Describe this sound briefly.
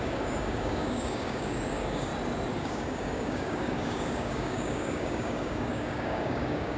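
Steady background din of a large indoor hall with a faint continuous hum, with no distinct events.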